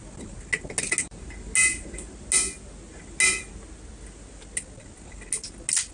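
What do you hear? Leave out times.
A glass whiskey bottle being handled and its cap worked open.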